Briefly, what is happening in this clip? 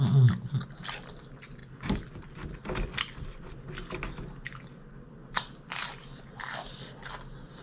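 A person eating up close to the microphone.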